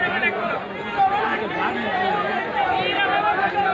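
Crowd of many people talking and calling out over one another, a continuous babble of voices.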